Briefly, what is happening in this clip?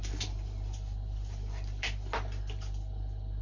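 Bonsai cutters snipping suckers off the trunk of an English oak bonsai: about a dozen short, sharp snips scattered irregularly, some in quick pairs, over a steady low hum.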